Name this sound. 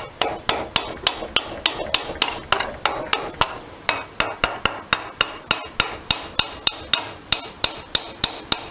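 hammer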